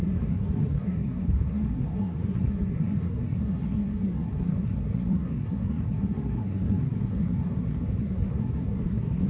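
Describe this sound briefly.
Cabin noise of an Airbus A350-900 taxiing: the steady low rumble of its Rolls-Royce Trent XWB engines at taxi power, with a faint steady whine.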